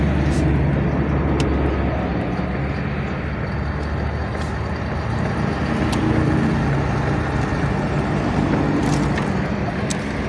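Steady rumble of passing motor traffic, with a low engine hum that swells about six seconds in and eases off again; a few faint clicks sit on top.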